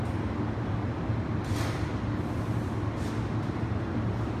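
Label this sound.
machinery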